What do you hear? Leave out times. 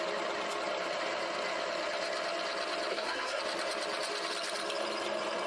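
Clausing 1640 drill press running with its bit cutting through a steel plate: a steady machine hum made of several held tones.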